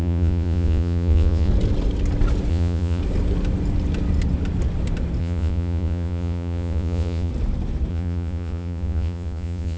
Unnamed Road, Vința, Romania - driving 4wheel jeep up
in the jeep going back to Rosia Montana
29 September 2017, 13:32